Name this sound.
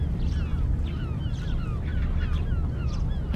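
birds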